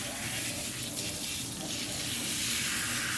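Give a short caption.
Water hissing steadily from a kitchen faucet's pull-out sprayer as it rinses a wet cat's fur, splashing into the sink. The spray shifts a little in strength as it moves over the cat.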